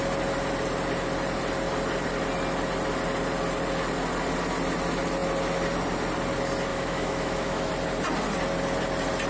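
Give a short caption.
Truck engine running steadily to power an HDS loader crane's hydraulics while it lowers a pallet of concrete blocks, with a steady whine that drops out and returns a few times.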